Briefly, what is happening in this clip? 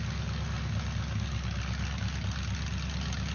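Ford 302 V8 boat engine with open chrome tube headers idling, loud and steady.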